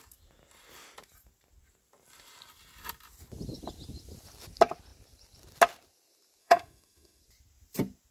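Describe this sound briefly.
A long-handled digging tool scraping and crunching into stony soil.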